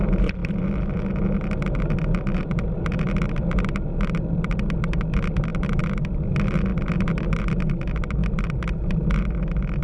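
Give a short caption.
Wind buffeting a bicycle-mounted camera's microphone while riding, with tyre rumble on the road.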